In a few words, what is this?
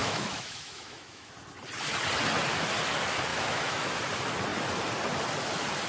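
sound effect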